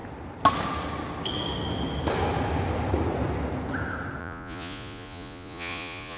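Badminton play: a single sharp racket hit on a shuttlecock about half a second in, then several short, high squeaks of sports shoes on the wooden court floor.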